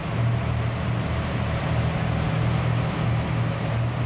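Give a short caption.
Ship's engine running with a steady low hum of several pitches, over a continuous hiss of wind and sea.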